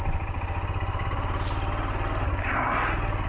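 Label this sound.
motorcycle engine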